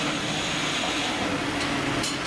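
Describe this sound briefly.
Fish-processing conveyor machinery running with a steady hum, with irregular clicks and knocks of metal parts throughout.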